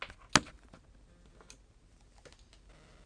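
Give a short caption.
Handling noise: a few sharp clicks and taps.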